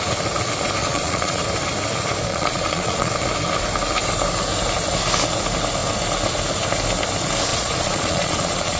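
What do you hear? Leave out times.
Vacuum cleaner running steadily, its hose sealed to the engine to pull a vacuum so the oil stays in the sump while the oil level sensor is removed.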